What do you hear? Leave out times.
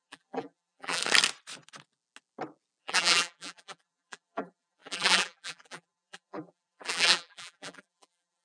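A deck of tarot cards being shuffled by hand.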